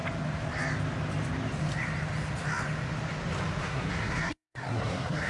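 Crows cawing several times over a low, steady outdoor background hum; the sound cuts out completely for a moment near the end.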